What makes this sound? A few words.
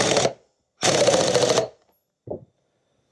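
impact wrench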